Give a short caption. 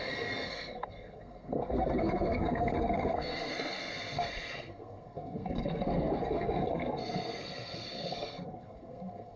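Scuba diver breathing through a regulator underwater: a short hiss on each inhale.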